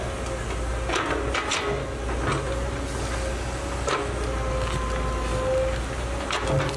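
Caterpillar 312C hydraulic excavator's diesel engine running under load with a steady whine. Sharp knocks and clanks come several times as the bucket digs into and lifts rooty soil.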